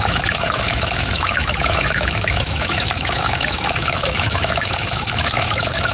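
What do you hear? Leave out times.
Water pouring steadily from a bamboo spout onto wet rocks, a continuous trickle and patter of small splashes into a shallow stream.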